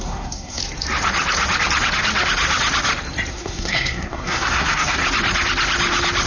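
Fast back-and-forth scrubbing of a cutting board with a lemon half, rubbing at a yellow stain that won't come out. The strokes start about half a second in, stop briefly near the middle, then resume.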